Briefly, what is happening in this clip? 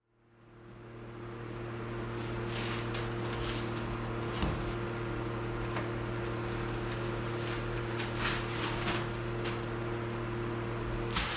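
A steady electrical hum, like a running fan or motor, fills the room. Over it come scattered rustles and clicks of plastic-sheathed NM electrical cable being uncoiled from its roll by hand.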